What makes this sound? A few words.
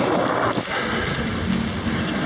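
ambience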